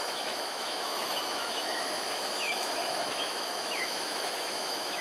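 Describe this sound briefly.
Steady insect chorus of several high, even tones.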